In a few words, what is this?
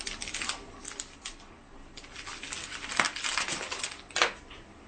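spoon and bowl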